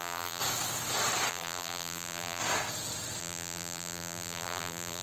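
Water spray from a garden hose hitting broad plant leaves and soil, rinsing dust off them. It makes a hiss that swells in several surges as the spray sweeps across, over a steady low hum.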